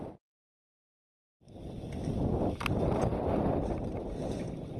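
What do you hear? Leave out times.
Wind rumbling on the microphone of a camera moving along a mountain-bike trail, with scattered clicks and rattles from the bike over rough ground.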